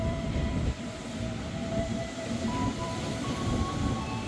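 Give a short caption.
A JR 205-series electric commuter train pulls out past the platform with a steady rumble of wheels on rail.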